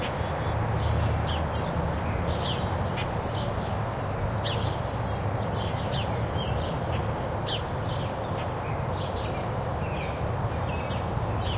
Driveway-Bus
School bus comes in around 4:20. Left recorded on a few minutes before the bus arrives so there are birds and a pickup truck and wind as well as background small town neighborhood traffic noise. Recorded with a TASCAM DR-07MKII
bus, school, hydraulics, traffic, field-recording, bus-stop, engine